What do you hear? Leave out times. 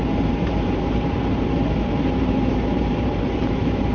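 Steady machine-like hum and rush with one constant whining tone, like a kitchen fan running. A few faint clicks of a spatula against the pan sound over it.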